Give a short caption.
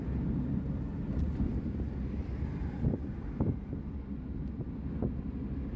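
Car cabin noise while driving: a steady low road and engine rumble with wind buffeting from an open window.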